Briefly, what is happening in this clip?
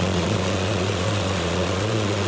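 Wood-Mizer band sawmill running steadily under load as its band blade cuts a board along a squared log.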